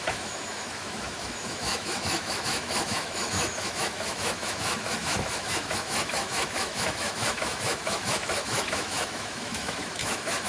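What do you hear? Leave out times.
A steady hiss with a few sharp clicks.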